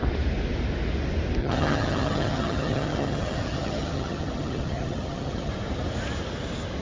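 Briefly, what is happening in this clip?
Sea surf breaking and washing over rocks.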